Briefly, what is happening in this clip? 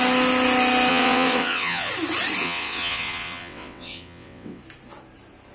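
Corded electric drill boring a hole into a wooden lid, its motor whining steadily.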